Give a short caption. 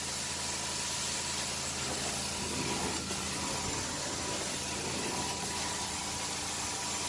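Carpet-cleaning extraction wand sucking air and water out of the carpet, over the steady engine-like drone of the extraction machine's vacuum.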